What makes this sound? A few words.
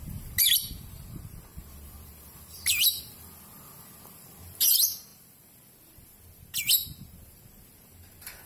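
lovebird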